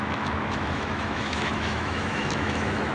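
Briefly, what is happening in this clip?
Steady outdoor background noise: a low rumble and hum with a hiss above it, unchanging throughout.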